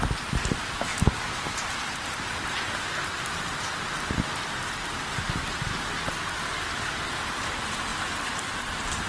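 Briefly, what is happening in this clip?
Steady rainfall, an even hiss with scattered drops ticking.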